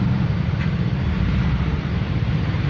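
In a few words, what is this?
traffic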